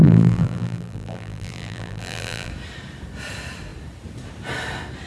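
A thud as a pair of hex dumbbells touch down on a rubber gym floor, the loudest sound, right at the start. Then a woman's heavy breathing from exertion: a hard breath about every second.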